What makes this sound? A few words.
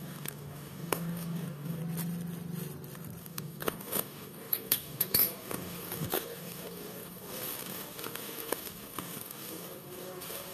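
packaging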